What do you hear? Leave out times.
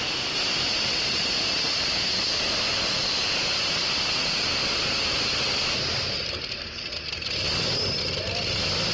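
Modified pulling tractor's engine running hard under load down the track, a loud continuous noise whose pitch climbs slowly.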